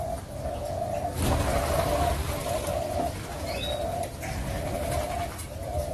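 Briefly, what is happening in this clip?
Doves cooing steadily, several overlapping in a continuous pulsing chorus.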